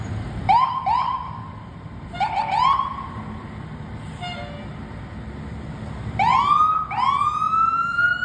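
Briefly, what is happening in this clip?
Fire engine siren.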